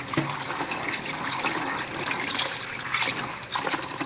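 Tap water pouring and trickling into a bamboo basket of soaked black beans, splashing as a hand stirs the beans to rinse them clean.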